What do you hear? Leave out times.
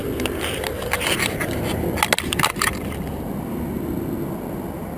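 Low rumbling handling noise from a camera being carried and moved about.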